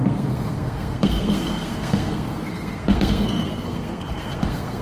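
Chalk writing on a chalkboard: faint scratching and tapping of the chalk stick on the board, with two sharper taps, one about a second in and one about three seconds in, each followed by a thin, faint high squeak.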